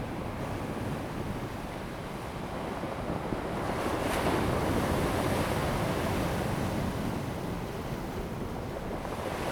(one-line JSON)
{"title": "達仁鄉南田海岸, Taitung County - Sound of the waves", "date": "2018-03-23 11:41:00", "description": "Close to the wave, Rolling stones\nZoom H2n MS+XY", "latitude": "22.25", "longitude": "120.89", "altitude": "4", "timezone": "Asia/Taipei"}